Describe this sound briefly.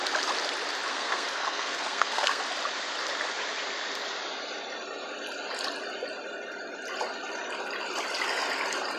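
Muddy floodwater rushing and churning over a flooded road: a steady wash of water noise.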